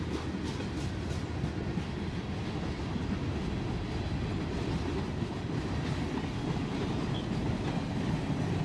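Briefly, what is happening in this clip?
Freight train of tank cars and covered hopper cars rolling past, its steel wheels clacking over the rail joints in a steady stream of clicks above a continuous rumble.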